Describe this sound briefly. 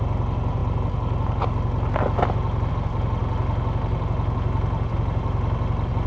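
A motor running steadily.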